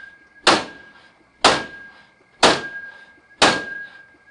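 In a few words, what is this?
security screen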